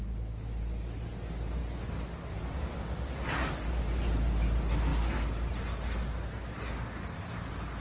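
Low, steady rumble of vehicle noise, swelling to its loudest in the middle, with a few short hisses over it.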